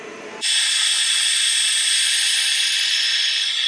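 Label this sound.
laser engraver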